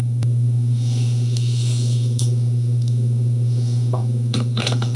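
A steady low hum with scattered sharp clicks, several of them close together near the end.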